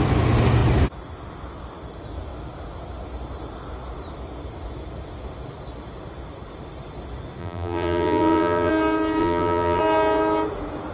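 A diesel locomotive's multi-note air horn sounds one steady chord of about three seconds, from a train approaching but not yet in sight. Before that, a loud low rumble cuts off abruptly about a second in, and faint birdsong is heard in between.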